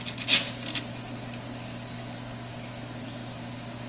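A few short, soft rustling handling noises in the first second, then quiet room tone with a faint steady low hum.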